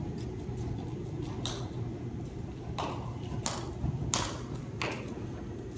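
A horse cantering on the sand footing of an indoor arena: a steady low rumble with a few sharp clicks at uneven intervals, about a second apart.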